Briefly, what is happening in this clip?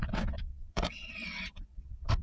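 Pen-style electric screwdriver running in about six short whirring bursts, driving case screws into a laptop's plastic bottom cover, with sharp clicks and knocks in between.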